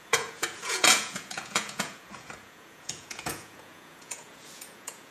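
Pressure cooker lid being fitted and closed onto the pot: a run of metal clanks and clicks, most of them in the first three and a half seconds, then a few faint ticks.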